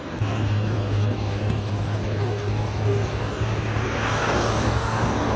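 Roadside traffic: a motorcycle rides past about three and a half seconds in, over a steady low hum.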